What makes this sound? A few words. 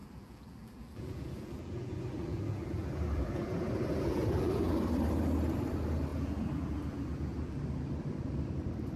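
engine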